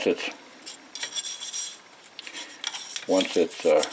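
Small brush scrubbing a steel gun part wet with mineral spirits, a run of quick scratchy strokes as it loosens dirt and surface rust. Short bits of speech come right at the start and again about three seconds in.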